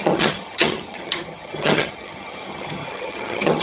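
Metal parts of an old 1938 turret lathe being handled: four sharp metallic taps about half a second apart, a low thump about three seconds in, then a quick double clank near the end, each with a short ringing tail.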